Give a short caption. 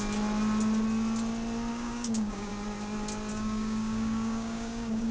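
Renault Clio RS rally car's four-cylinder engine heard from inside the cabin.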